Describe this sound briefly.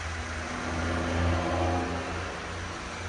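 2015 Jeep Wrangler's 3.6-litre Pentastar V6 idling.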